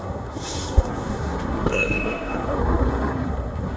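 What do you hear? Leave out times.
Motorcycle riding over a rocky gravel dirt road: a steady rumble of engine and tyres on stones.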